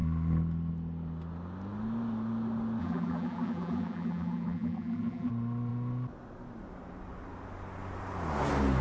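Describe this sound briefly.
Mercedes-AMG SL 43's 2.0-litre turbocharged inline four-cylinder engine pulling under acceleration. Its note climbs in pitch and drops back at gear changes.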